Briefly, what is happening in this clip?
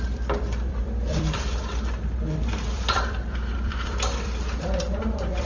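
Wire hamster cage door clinking as it is opened.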